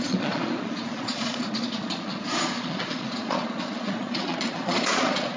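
Stepper motor wired to a 3D-printer control board giving a faint, low steady hum, with scattered light clicks and rustles of the motor and wiring being handled, busier near the end.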